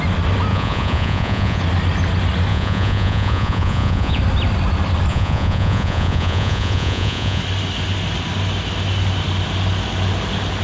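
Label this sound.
machinery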